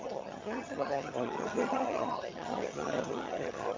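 Indistinct chatter of several people talking at once, no words standing out.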